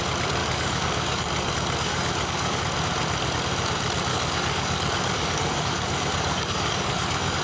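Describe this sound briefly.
Mitsubishi A6M5 Zero Model 52 fighter's Nakajima Sakae 14-cylinder twin-row radial engine running steadily at idle on the ground, propeller turning.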